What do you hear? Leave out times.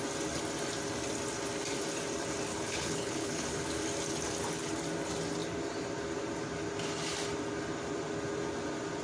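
Steady machine hum with a few constant tones, as from a running kitchen appliance or fan.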